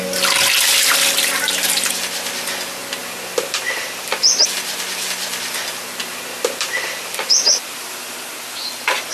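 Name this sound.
water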